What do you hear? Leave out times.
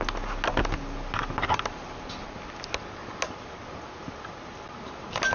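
Handling noise: a scattered run of light clicks and knocks.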